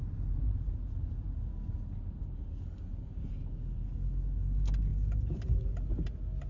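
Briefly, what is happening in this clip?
Low vehicle rumble heard from inside a car in traffic.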